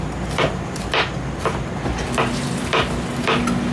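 Kitchen knife slicing bitter melon (ampalaya) on a cutting board: about six sharp knocks, roughly two a second, as the blade goes through each slice and strikes the board.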